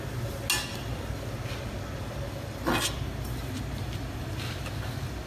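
Metal skimmer and spatula tossing noodles in a wok: a sharp clank of metal on the pan just under half a second in and a second knock and scrape about two and a half seconds in, over a steady low rumble.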